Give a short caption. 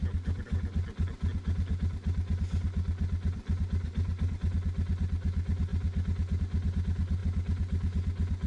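Suzuki DR650's single-cylinder four-stroke engine idling with a steady putter.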